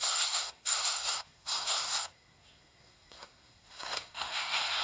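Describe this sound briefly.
Coucal chicks in the nest giving harsh, hissing begging calls.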